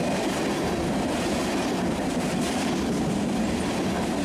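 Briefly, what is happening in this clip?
Freight train of tank cars rolling past close by at speed: a steady rumble of steel wheels on rail with a repeated clickety-clack over the rail joints.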